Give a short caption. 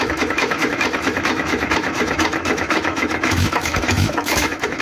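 Associated Chore Boy hit-and-miss engine running.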